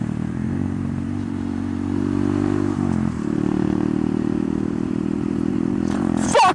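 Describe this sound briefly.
Honda Grom's 125 cc single-cylinder four-stroke engine cruising, with wind hiss on the helmet microphone.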